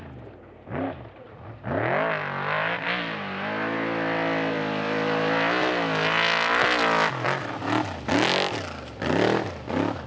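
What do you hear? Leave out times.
Off-road race vehicles, a Trophy Truck and a Class 1 buggy, with their engines revving hard through dirt turns.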